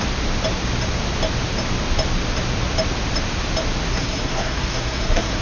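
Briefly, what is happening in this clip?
Antique skeleton clock movement ticking steadily, the escapement giving an even, regular beat over a low background hum.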